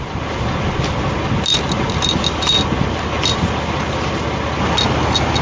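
Several sharp metallic clicks and clinks of camera tripods being set up, heard over a steady rumble of wind on the microphone.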